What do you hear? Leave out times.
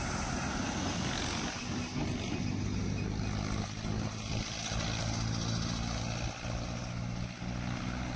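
Road traffic mixed with a Mahindra Arjun 555 tractor's diesel engine working under load as it pulls one loaded trailer.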